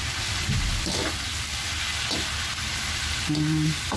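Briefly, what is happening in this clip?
Pork and kangkong stalks sizzling steadily in a hot pan with soy sauce and sugar just added, while a spatula clicks and scrapes against the pan a few times.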